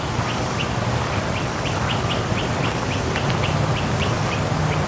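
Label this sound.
animal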